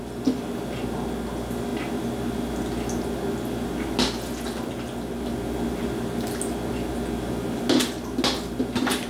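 A kitchen utensil knocking against a baking dish: one sharp clink about three and a half seconds in, then several quick knocks near the end, over a steady background hum.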